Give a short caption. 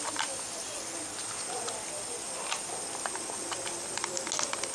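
Scattered light clicks and taps of hands handling a smartphone, its battery and the box contents.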